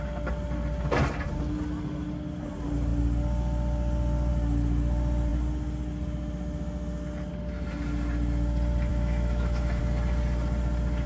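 Excavator's diesel engine running under load, its loudness swelling and easing in long waves, with one sharp knock about a second in.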